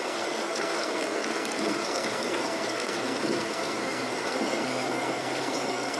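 Car driving noise picked up by a dashcam and played back many times faster than real speed, so the engine and road noise becomes a steady, even, high-pitched rasp with almost no low rumble.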